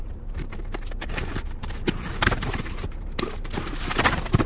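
Cardboard shipping box being opened by hand: rustling and scraping of the flaps, with short knocks of cardboard that grow busier about two seconds in and are sharpest near the end.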